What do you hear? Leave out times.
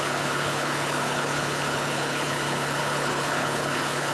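Honda EU2000i inverter generator's single-cylinder four-stroke engine running steadily on propane, held at a raised speed.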